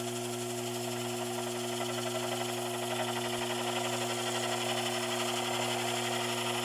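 Sherline mini lathe running with a steady hum while the cutter takes a light pass, turning a taper on the workpiece.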